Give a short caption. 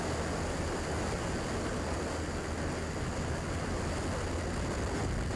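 Honda Rebel motorcycle engine running steadily at cruising speed, with wind and road noise rushing over the microphone. The sound holds an even level throughout, with no shifts or revving.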